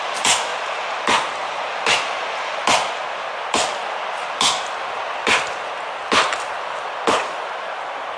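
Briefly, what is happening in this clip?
Gransfors Bruks Small Forest Axe chopping into a dead log.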